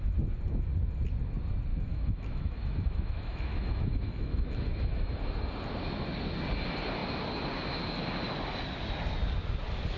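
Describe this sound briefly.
Airbus A400M's four turboprop engines flying low past, a steady drone over a deep rumble.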